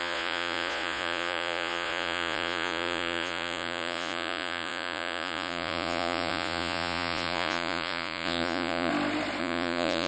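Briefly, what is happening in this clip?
Flex cordless reciprocating saw running at speed, its blade cutting through boards with nails in them, a steady buzzing stroke.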